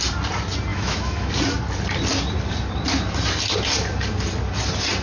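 Knife and gloved hands working a large fish's fillet away from the backbone, making a series of irregular sharp scrapes and rips over a steady low hum.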